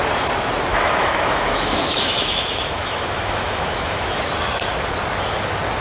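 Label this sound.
bird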